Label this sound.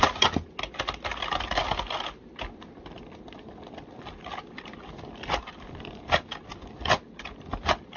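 computer keyboard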